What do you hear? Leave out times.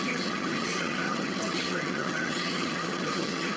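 Exercise machine being pedalled steadily: a low steady running noise with faint, irregular squeaks from its moving parts, over a constant electrical hum.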